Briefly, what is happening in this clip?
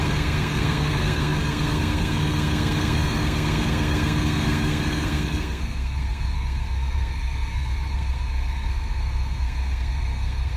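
Piper PA-18 Super Cub's engine and propeller running steadily in flight, heard inside the cockpit.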